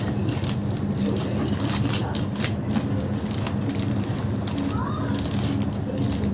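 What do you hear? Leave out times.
Polythene sheet and aluminium foil crinkling in irregular short crackles as hands roll and press a wrapped log of sweet.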